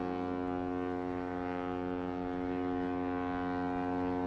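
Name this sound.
ship horn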